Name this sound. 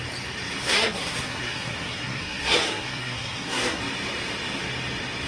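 freight train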